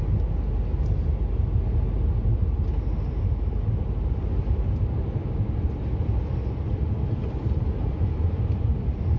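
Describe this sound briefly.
Steady low drone of a lorry's engine and tyres on the road, heard from inside the cab while it drives at road speed.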